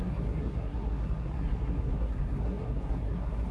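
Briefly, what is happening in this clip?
Steady engine and road drone inside a moving 1-ton box truck's cab at highway speed, with a low hum throughout.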